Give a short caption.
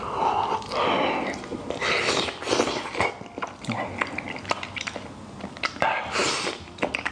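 Close-miked eating: biting into and chewing braised beef trotter meat, with many small, irregular wet mouth clicks.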